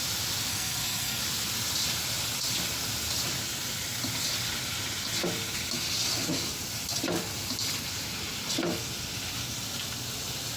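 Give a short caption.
Chopped pechay (bok choy) stems frying in oil in a pan with a steady sizzle.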